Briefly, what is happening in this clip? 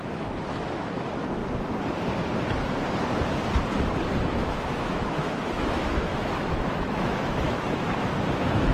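Rushing whitewater of a creek rapid, heard close to the water from a kayak, with wind buffeting the microphone and scattered small splashes.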